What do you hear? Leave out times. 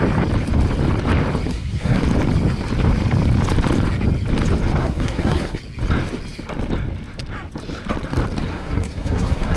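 Mountain bike running fast down a rough dirt trail: tyres rolling and the bike rattling over roots and stones, with wind buffeting the microphone.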